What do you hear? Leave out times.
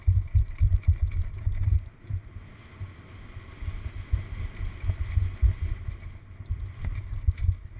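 Downhill mountain bike descending a rough dirt and rock trail, heard through a rider-mounted action camera: continuous jolting rumble and thumps as the bike and camera bounce over the terrain, with wind buffeting the microphone.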